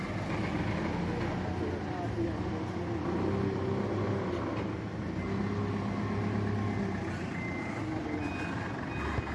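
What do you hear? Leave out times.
A TCM forklift's engine running and revving as it manoeuvres, its pitch rising and falling.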